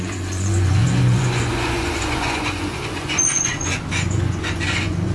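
An engine running at idle, a steady low hum throughout. Short metallic clicks and knocks from the alternator and its fittings being handled and seated come in from about halfway.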